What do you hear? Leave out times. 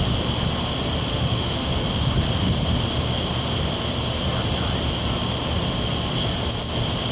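Crickets trilling steadily in a night chorus at several high pitches.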